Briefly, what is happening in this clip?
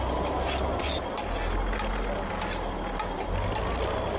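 Metal kitchen tongs clicking and scraping against a frying pan as cooked pasta is served out into a takeaway box: scattered sharp clicks at irregular spacing over a steady low hum.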